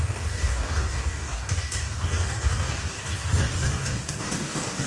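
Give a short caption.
Field recording of heavy machinery: a deep mechanical rumble with dense rattling clicks over it and a thin steady high tone.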